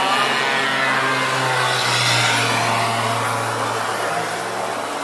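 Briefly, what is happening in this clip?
A motor vehicle's engine revving up and passing in road traffic, its pitch climbing slowly, over a steady low hum.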